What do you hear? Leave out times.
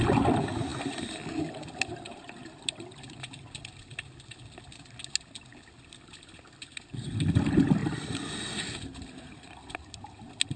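Scuba diver's regulator underwater.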